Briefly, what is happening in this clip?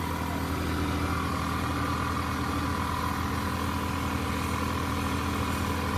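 Tractor diesel engines at full throttle under heavy load as a Swaraj 963 and a John Deere 5050D pull against each other in a tug-of-war.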